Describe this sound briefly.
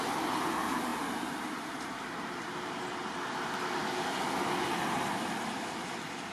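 Road traffic noise: the rumble and hiss of passing vehicles.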